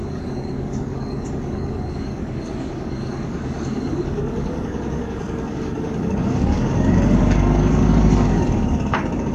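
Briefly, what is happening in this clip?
Running sound from inside a 2019 Isuzu Erga city bus.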